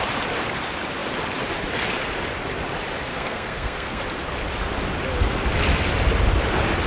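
Ocean surf washing, with wind buffeting the microphone as a low rumble that grows louder about halfway through.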